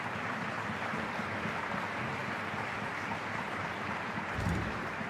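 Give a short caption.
Audience applauding steadily.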